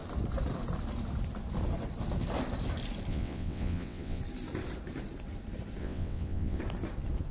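Wind buffeting the microphone: a gusting low rumble over a steady hiss.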